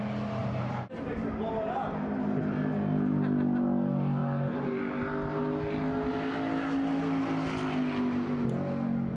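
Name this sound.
race car engine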